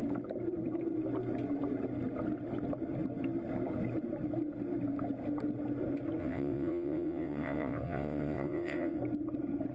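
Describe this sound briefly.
Underwater wet-welding arc, stick welding under water, buzzing and crackling steadily as heard through the water, with bubbles gurgling.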